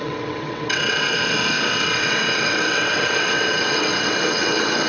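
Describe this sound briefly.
A wood lathe running while a gouge cuts a cove into the spinning wooden handle, making a steady rasping hiss over the lathe's hum.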